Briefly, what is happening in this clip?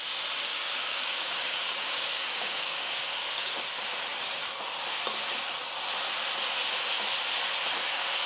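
Chow mein noodles stir-frying in a hot wok just after the soy sauce has gone in: a loud, steady sizzle that starts as the sauce hits the pan.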